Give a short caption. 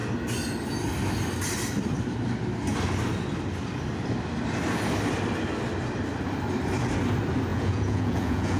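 Double-stack container well cars rolling past at close range.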